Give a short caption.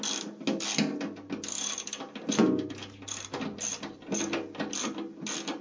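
Ratchet wrench clicking rapidly in quick back-and-forth strokes as it backs a nut off a bolt.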